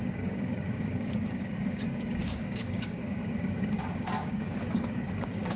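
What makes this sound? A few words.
propane burner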